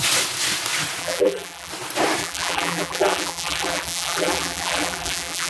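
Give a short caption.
Corn fritter batter deep-frying in hot oil in a wok: a steady sizzle broken by half a dozen sharp sputtering pops.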